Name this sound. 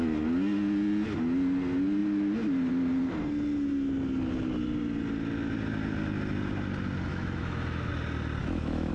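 dirt bike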